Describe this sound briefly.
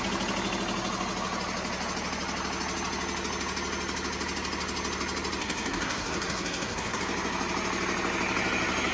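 Hino J08E-VC 7.7-litre turbo diesel engine idling steadily on a test stand.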